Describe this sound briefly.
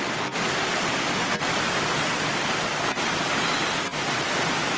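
Small mountain stream rushing and splashing over rocks in little cascades, a loud, steady rush of water.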